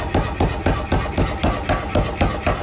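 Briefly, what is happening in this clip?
Power hammer forging a red-hot steel bar.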